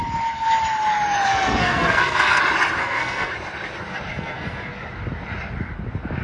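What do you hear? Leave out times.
L-29 Delfín jet trainer's Motorlet M-701 turbojet on a low pass.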